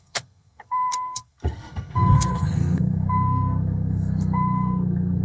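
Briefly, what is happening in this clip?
A 2000 Nissan Maxima's 3.0-litre V6 starting on a newly fitted starter motor: a few clicks, a short crank.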